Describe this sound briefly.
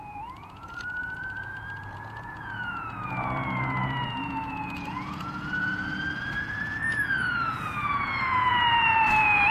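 Emergency vehicle sirens on a wail.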